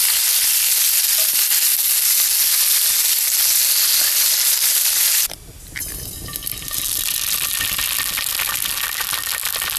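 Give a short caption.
Bacon frying in a pan, a steady crackling sizzle.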